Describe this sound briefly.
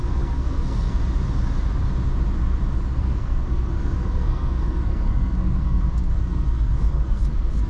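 Volkswagen Golf V 1.6 FSI's naturally aspirated four-cylinder petrol engine running under way, with tyre and road rumble, heard from inside the cabin.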